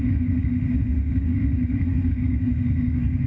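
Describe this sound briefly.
Drag car engine idling loudly, heard from inside the cabin.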